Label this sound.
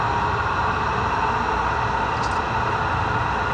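glassworking tools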